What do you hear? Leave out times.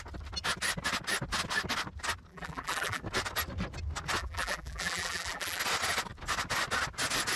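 Rough scraping and rasping in many short, irregular strokes with brief pauses between them.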